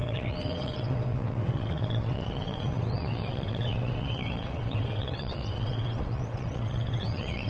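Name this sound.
rain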